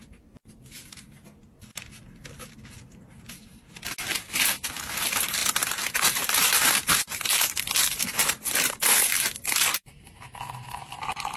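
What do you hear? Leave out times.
Sheets of paper crinkling and rustling loudly as tortilla wraps are filled and folded up in them, in two long stretches with a quieter pause between.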